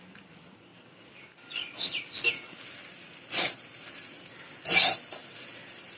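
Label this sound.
spatula and pot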